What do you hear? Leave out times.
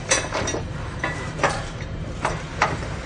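Several irregular small metal clicks and taps as a conical tooth washer is slipped over the threaded end of a carriage bolt and handled against the steel hitch, over a steady low background hum.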